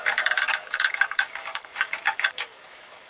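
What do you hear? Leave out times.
Small metal clamps being placed and tightened around a wooden mandolin body: a string of sharp clicks and rattles of metal on metal and wood.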